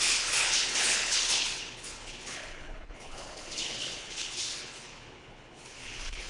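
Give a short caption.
Airsoft gunfire in three bursts of rapid shots.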